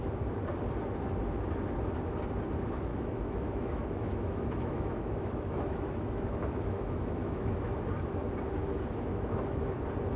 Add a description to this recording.
Opencast mining is done by monstrously large machines. The cutting edge is a huge wheel of buckets that gouges the coal seams in circular sweeps. The coal is immediately carried to storage mountains and the railheads on conveyer belts sometimes kilometers long. I am surprised how relatively quiet these machines are given their size.